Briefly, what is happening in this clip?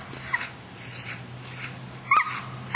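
Belgian Malinois cross dog barking repeatedly. A few high yelps come first.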